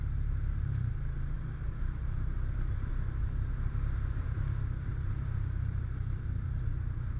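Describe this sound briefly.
ATV engine running steadily as the quad is ridden, with a heavy low rumble and small rises and falls in loudness.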